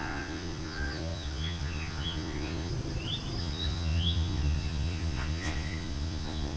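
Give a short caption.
Dawn chorus of many small birds chirping in quick, short calls over a steady low background rumble.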